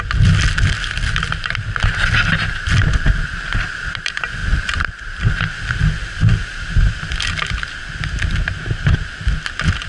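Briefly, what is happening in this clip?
Storm wind buffeting the microphone on a ship's deck in heavy seas, in irregular gusty surges, with a steady high whistle of wind underneath.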